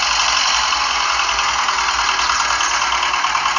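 Miniature model water pump and engine running steadily with a fast, even motor hum while it pumps water into a toy tank.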